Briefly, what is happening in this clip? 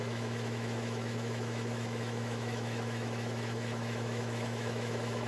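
Horizontal metal-cutting band saw running and cutting through a metal tube: a steady motor hum under the rasp of the blade in the metal.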